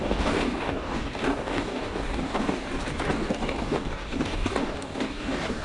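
Mountain bike's Maxxis Forekaster 29-inch knobby tyres rolling over a leaf-covered, frozen singletrack: a steady rush of tyre noise with many sharp crackles from leaves and twigs and the bike rattling over the rough ground.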